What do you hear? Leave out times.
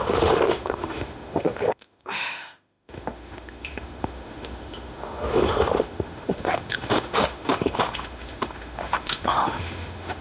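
Close-miked eating sounds: crisp crunching and chewing of spicy kimchi and cold noodles, with a few longer, louder mouth sounds.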